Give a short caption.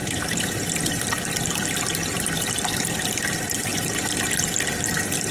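Aquarium aeration: a steady stream of air bubbles rising and breaking at the water surface, a continuous bubbling and trickling.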